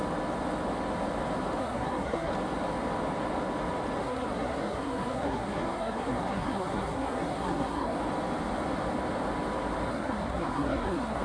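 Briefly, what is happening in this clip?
TEP70BS passenger diesel locomotive's V16 diesel engine running steadily as the locomotive slowly pulls away with a train, with a low rumble and a steady high whine over it.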